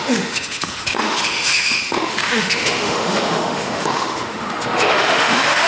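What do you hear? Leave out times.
Tennis rallies on a hard court: the ball struck by rackets again and again in sharp pops, with bounce sounds. Crowd cheering and applause swell up loudly several times between points, with shouts mixed in.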